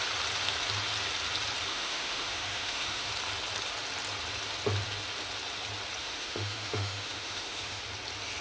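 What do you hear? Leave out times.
Pieces of spice-marinated chicken frying in hot oil in a pan: a loud, dense sizzle that starts suddenly as they go in and slowly eases off.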